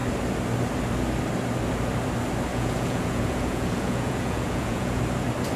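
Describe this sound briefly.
Steady room noise.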